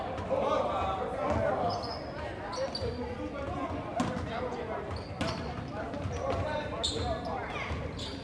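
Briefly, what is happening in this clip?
A basketball bouncing on a hardwood gym floor in repeated sharp knocks, with indistinct voices of players and spectators, all echoing in a large gym.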